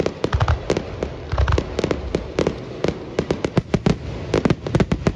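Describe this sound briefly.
Aerial fireworks display.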